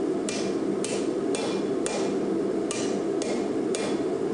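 Blacksmith's hand hammer striking a red-hot spring-steel knife blank on an anvil: seven sharp blows about two a second, with a short pause after the fourth, each with a brief bright ring, over a steady low hum.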